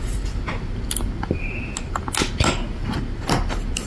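Small sharp metallic clicks and taps as tiny bottom-case screws are set into a MacBook Air's aluminium case with a pentalobe screwdriver, with three louder clicks in the second half.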